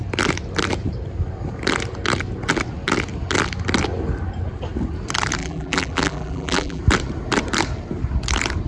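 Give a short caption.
Sharp hand slaps, claps and heel stomps of an unarmed exhibition drill team, coming in quick irregular runs and clusters.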